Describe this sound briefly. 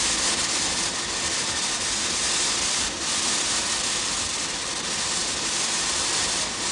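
Narrow-gauge steam locomotive running with a train of cane wagons, heard from on board: a steady, loud rush of running noise, a low rumble under a strong hiss, with a few faint irregular knocks from the wheels and wagons.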